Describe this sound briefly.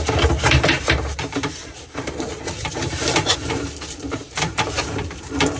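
Grey corrugated plastic dishwasher drain hose being pulled through a hole in the sink cabinet: irregular rustling and scraping, with sharp knocks of the hose against the cabinet.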